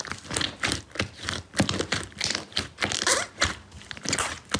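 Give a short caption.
Hands squishing and kneading foamy slime, a dense run of wet crackling squelches.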